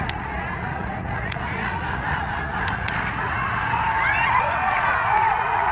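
Large outdoor crowd, many voices shouting and calling over one another, with a few sharp knocks.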